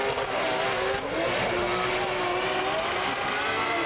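Drift car's engine revving up and down with the throttle through a slide, over tire squeal.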